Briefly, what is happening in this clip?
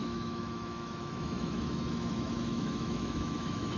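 Hydraulic power unit of a horizontal scrap steel baler running steadily under load as its cylinders press and eject a bale of scrap metal, a steady machine hum with a few held tones.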